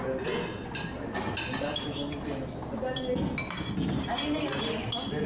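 A metal spoon and ceramic plates and bowl clinking and scraping as food is dished out and plates are set down on a table, in many short, irregular clinks.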